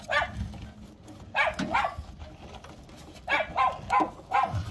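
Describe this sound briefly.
A dog barking again and again in quick runs of two to five barks, with pauses between the runs.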